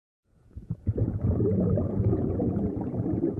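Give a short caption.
Giant tortoise calling.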